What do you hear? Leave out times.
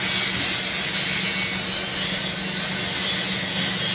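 Corn puff snack extruder line running.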